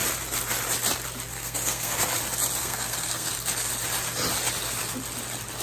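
Packaging rustling and crinkling with light handling as a small resin bowl is unwrapped, irregular and without a beat.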